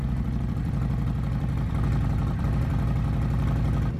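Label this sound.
motorcycle engine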